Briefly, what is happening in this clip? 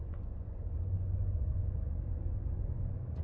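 Volvo FH truck heard from inside the cab while driving: a steady low engine and road rumble that swells and eases several times with speed, with a faint steady hum above it and scattered light ticks.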